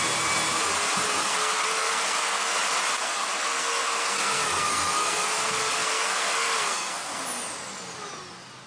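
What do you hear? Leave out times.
Electric drill mounted in a homemade drill-press stand running at full speed, boring a 10 mm hole through plywood.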